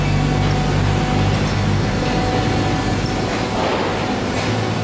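Heavy machinery running: a steady engine drone under a wide, even mechanical noise.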